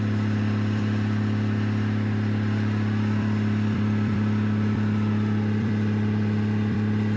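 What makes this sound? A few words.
truck engine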